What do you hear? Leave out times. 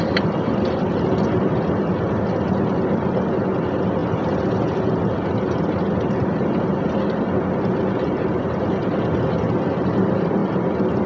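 Dump truck driving: the diesel engine and road noise make a loud, steady drone that holds even throughout.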